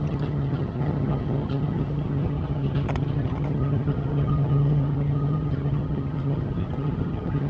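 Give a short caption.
Cabin noise of an ATR 72-500 turboprop descending to land: the steady drone of its propellers and engines, with a deep low hum.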